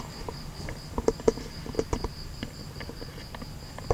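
A cricket chirping steadily in a high, pulsing trill, with scattered small clicks and knocks from the webcam being handled and turned.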